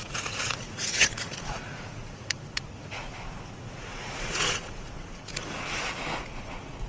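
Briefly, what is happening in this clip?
Loose soil and small stones being scraped and shifted by hand, with scattered sharp clicks of pebbles knocking together.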